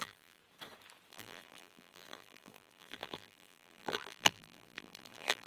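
A Pulaski's adze blade chopping into the dirt and roots around an old stump in irregular strikes, roughly one a second, with the hardest blow about four and a half seconds in.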